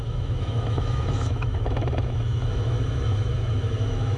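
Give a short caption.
Steady low engine drone and tyre and road noise heard inside a car cruising at an even highway speed.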